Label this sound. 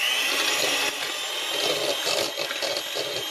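hand mixer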